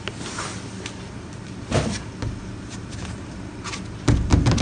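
Plastic door panel of a stackable cube organiser being handled against its frame: light clicks with a sharper knock about two seconds in, then louder rattling and knocking from about four seconds in.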